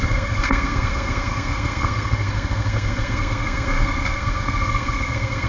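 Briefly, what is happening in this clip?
Honda CBF500 motorcycle engine running steadily at low speed, heard muffled through a helmet-mounted camera.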